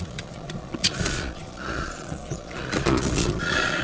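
Scattered light clicks and rubbing from a plastic car phone mount as the phone in its holder is swivelled on the mount's joint.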